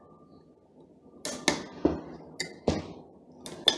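A few sharp metallic clicks and short scrapes as a socket-type screwdriver turns the long through-bolts out of a washing-machine motor's housing. They start about one and a half seconds in and come at uneven intervals.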